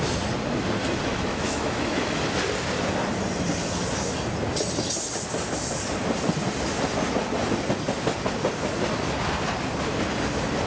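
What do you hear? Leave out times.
Intermodal freight cars of a Norfolk Southern train rolling past at close range: a steady rumble of steel wheels on rail, with clusters of clickety-clack as wheel sets cross rail joints.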